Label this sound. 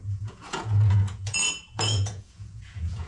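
pots and pans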